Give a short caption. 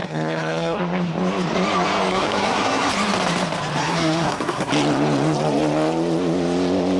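Mitsubishi Lancer Evolution rally car's turbocharged four-cylinder engine at full racing throttle. The revs climb and drop several times as it accelerates, shifts and lifts, with sharp cracks in between.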